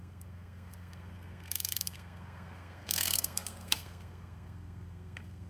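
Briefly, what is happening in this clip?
A 14 mm ratchet clicking in several short bursts as it tightens the timing belt tensioner bolt on a Mitsubishi Evo 9's 4G63 engine. A steady low hum runs underneath.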